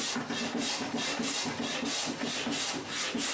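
Hand plane shaving the edge of plywood vise jaws to bring them flush with the bench top, in quick short strokes at about four a second.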